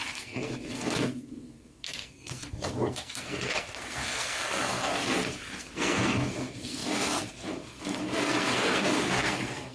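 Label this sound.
charcoal drawing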